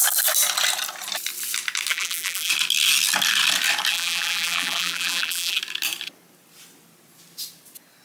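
Ice cubes clinking and rattling in a glass of iced drink, a quick, dense run of small clicks that stops about six seconds in.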